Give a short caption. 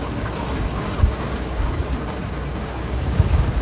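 Steady rushing, trickling water noise, with a couple of soft low thumps.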